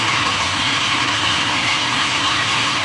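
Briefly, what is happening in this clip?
Motorized LEGO model of a Toyota 4A-GE engine running: the electric motor turning the crank, the 2x2 LEGO pistons and the timing belt, a steady mechanical whir that holds an even speed throughout.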